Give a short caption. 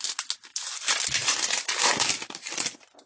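Foil wrapper of a Pokémon Fusion Strike booster pack crinkling as it is torn open and the cards are pulled out.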